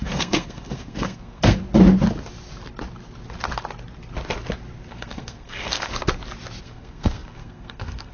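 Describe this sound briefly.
Desk-top handling noise: scattered knocks and thuds as things are moved about and set down on the mat, with stretches of crinkling plastic wrap from a shrink-wrapped card box.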